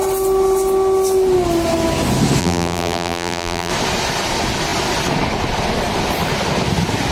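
Express train passing at speed: its horn sounds a long blast that slides down in pitch about one and a half seconds in as the locomotive goes by, then the loud rush of its coaches running past fills the rest.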